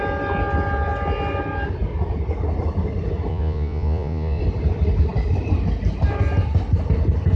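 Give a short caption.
Indian Railways diesel locomotive horns.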